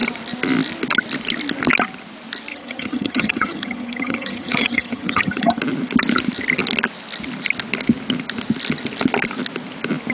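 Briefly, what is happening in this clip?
Underwater sound picked up through a camera's waterproof housing.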